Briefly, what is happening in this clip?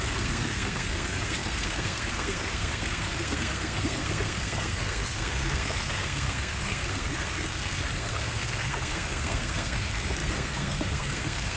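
Backyard koi pond waterfall: water spilling over rocks into the pond, a steady trickling and splashing.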